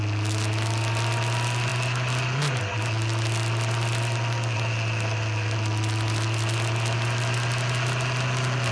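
Motorcycle engine running steadily under way, with a brief rise and fall in its note nearly three seconds in. Wind rushes over the microphone.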